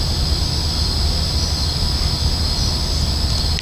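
Crickets chirring in a steady night chorus over a low background rumble, with a single sharp click near the end.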